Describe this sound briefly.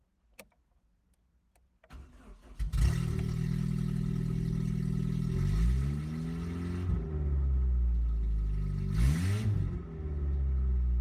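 A few faint clicks.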